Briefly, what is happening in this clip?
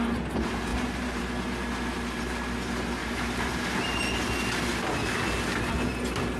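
Rear-loader garbage truck running, its hydraulic bin lifter tipping plastic wheelie bins into the hopper.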